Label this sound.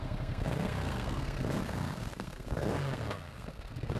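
motorcycle engine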